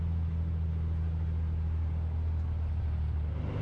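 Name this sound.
engine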